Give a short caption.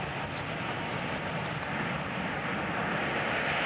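Jet engines of the Airbus A380 prototype, one of them a Rolls-Royce Trent XWB test engine, running as the four-engined airliner rolls along the runway.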